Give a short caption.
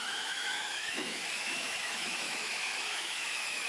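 Several R/C trophy trucks racing, their motors whining and rising and falling in pitch with throttle, with frequent short knocks from the trucks bouncing over the dirt track.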